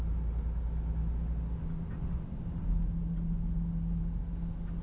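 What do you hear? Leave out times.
Scania S460 truck's 13-litre straight-six diesel and road noise heard from inside the cab while driving: a steady low drone whose pitch steps up or down a few times as the engine speed changes.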